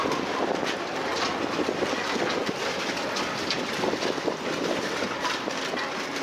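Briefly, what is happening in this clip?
Shredded scrap clattering and rattling as it pours off an industrial shredder's discharge conveyor: a dense run of clicks and knocks.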